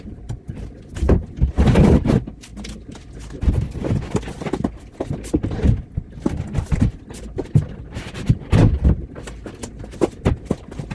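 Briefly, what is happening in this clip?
Flat-pack wardrobe panels being handled: a thin fibreboard panel is slid and laid across a particleboard cabinet, with scattered scrapes, knocks and a few louder thumps.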